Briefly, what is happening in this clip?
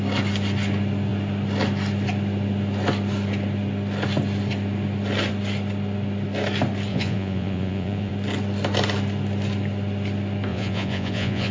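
Kitchen knife slicing smoked pork back fat into small pieces on a wooden cutting board: irregular short knocks of the blade striking the board, over a steady low hum.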